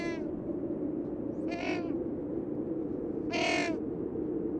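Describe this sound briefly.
Penguins calling.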